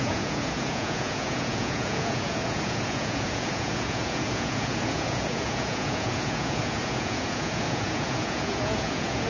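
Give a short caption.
Steady rushing of a tall waterfall pouring into a rocky cascade.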